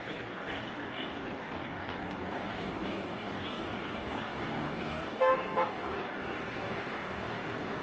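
A slow motorcade of cars driving past with horns honking: a steady din of engines and scattered horn toots, with two loud short horn blasts a little past halfway.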